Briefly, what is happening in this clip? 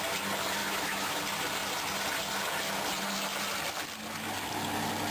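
Polar Westa-85 front-loading washing machine running: water swishing in the turning drum over a steady hum.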